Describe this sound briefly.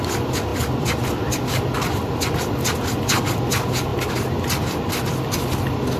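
1996 Signature Rookies basketball cards being passed one at a time through the hands as they are counted.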